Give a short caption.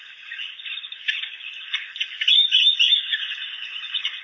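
A pack of African wild dogs twittering: many overlapping high, bird-like chirps and squeaks, the social calls the pack makes when clustered together in a greeting.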